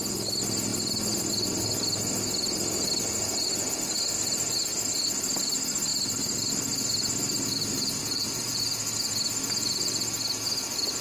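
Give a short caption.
Chorus of evening insects.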